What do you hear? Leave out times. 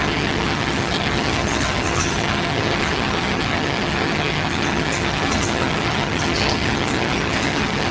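Steady hum and hiss of a fan running, with a few faint light ticks scattered through it.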